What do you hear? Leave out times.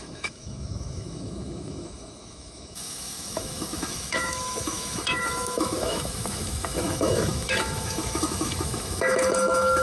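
A heavy knife chopping tomatoes, sharp irregular strikes against the board.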